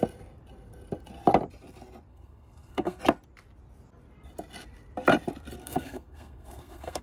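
Loose wooden boards clattering and knocking against each other as they are handled and moved by hand: a string of sharp wooden knocks, the loudest about one and a half, three and a half and five and a half seconds in.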